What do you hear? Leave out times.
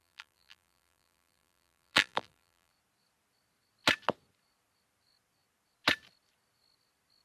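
SIG Sauer P320 .177-calibre air pistol, a blowback model powered by a 12-gram CO2 cartridge, firing twelve single shots, each a sharp crack.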